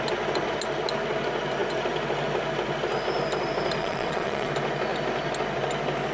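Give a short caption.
Metal lathe running with its spindle at about 400 rpm, a steady machine whine of motor and gears, as it single-point cuts a thread on a stud with a T5K10 carbide tool.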